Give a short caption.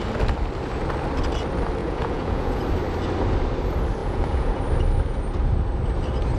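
Heavy diesel engine of a crawler bulldozer running steadily under load as it pushes dirt and rock.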